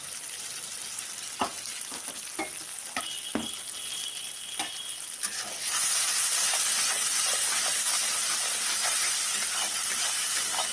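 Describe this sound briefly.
Ground masala paste frying in oil in a kadai: a steady sizzle, with a spatula stirring and scraping it around the pan.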